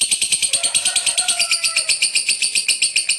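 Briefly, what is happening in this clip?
Lovebird giving a long 'ngekek'.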